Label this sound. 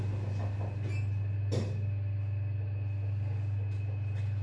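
elevator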